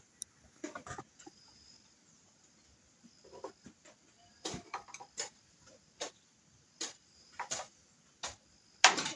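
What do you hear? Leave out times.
Irregular clicks, taps and knocks from a screwdriver and the plastic and metal housing of a circular saw being handled while it is taken apart.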